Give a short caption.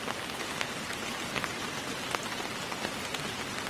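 Steady, moderate rain, not very heavy, with many sharp drop ticks scattered through it.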